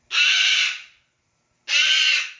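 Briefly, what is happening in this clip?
White cockatoo screeching.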